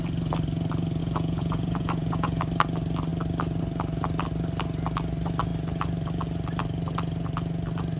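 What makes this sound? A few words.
horse hooves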